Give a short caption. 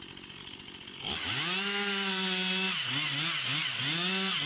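Stihl MS 241 two-stroke chainsaw making four full-throttle cuts through fallen logs. The engine pitch wavers and sags as the chain bites the wood, and it drops back to idle between cuts.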